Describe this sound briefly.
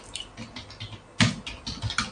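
Typing on a computer keyboard.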